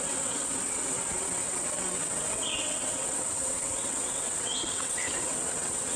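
Steady high-pitched insect drone, with a couple of short faint chirps about two and a half and four and a half seconds in.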